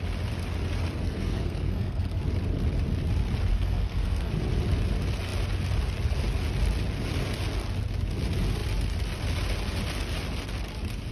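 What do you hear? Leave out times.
Very heavy rain pounding on a car's roof and windshield, heard from inside the cabin, over the low rumble of the car driving on a waterlogged road.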